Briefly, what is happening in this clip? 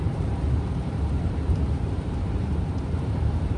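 Steady low rumble inside a moving car's cabin: engine and tyres running on a wet road.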